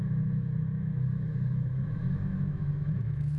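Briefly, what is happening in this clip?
Laser LTV performance boat's engine running hard at speed, a steady loud drone.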